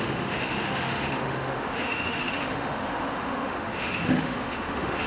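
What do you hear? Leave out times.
Motorcycle engines running and being revved, the pitch rising and falling repeatedly.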